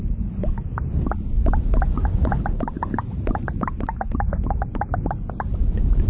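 Fluffy makeup brush swept back and forth over a microphone's grille at close range. It makes a run of quick, scratchy strokes, several a second, over a low rumble.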